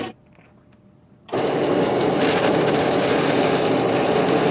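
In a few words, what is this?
bandsaw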